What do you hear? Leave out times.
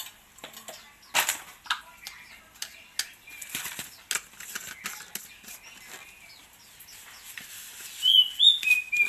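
Repeated knocks, taps and scrapes on a stainless steel blender jar as blended bird food is emptied out into a plastic container.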